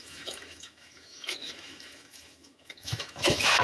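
Smoked pork shoulder being pulled apart by gloved hands in a foil pan: soft, wet squishing and tearing of the meat. It stays faint for most of the stretch, with a louder cluster of short squelches about three and a half seconds in.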